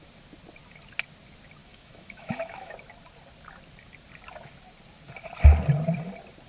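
Muffled underwater river sound picked up by a submerged camera: faint and hushed, with a small click, a knock about two seconds in, and a louder low thud with a short rumble about five seconds in.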